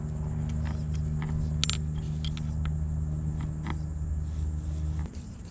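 A steady low machine hum that cuts off about four and a half seconds in. Over it come a few light metallic clicks as screws are handled and fitted into their holes.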